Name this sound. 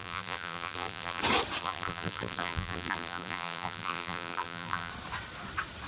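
dog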